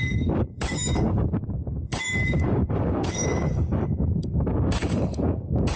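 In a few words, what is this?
pistol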